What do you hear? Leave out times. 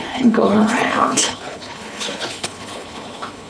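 Small clicks and rustles of hands working on a handmade stick and its materials.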